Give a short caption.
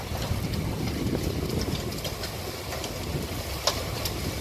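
Heavy rain and gusting wind of a severe thunderstorm.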